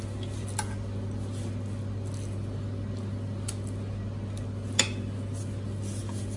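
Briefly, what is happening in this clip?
Steady low mechanical hum of commercial kitchen equipment, with a few light clicks and taps.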